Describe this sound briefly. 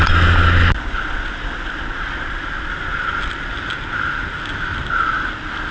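Wind and rolling noise of a road bike riding at speed.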